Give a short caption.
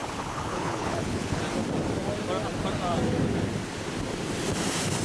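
Rough sea surf breaking and churning against a rocky shore, with wind buffeting the microphone.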